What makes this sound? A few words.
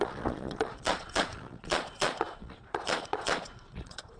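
revolver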